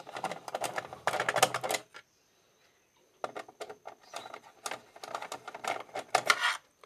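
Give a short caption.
Screwdriver backing out the top-cover screws of a mixer grinder's plastic housing.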